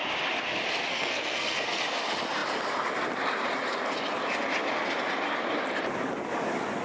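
Engine noise of the Red Arrows' BAE Hawk jets flying past in formation: a loud, steady rush with no let-up.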